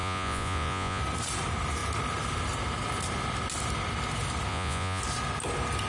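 Steady low hum with a faint constant high tone underneath, and three light clicks as a plastic electrical enclosure is handled and pressed against a metal freezer cabinet.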